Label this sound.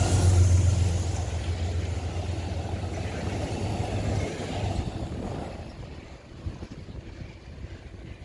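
train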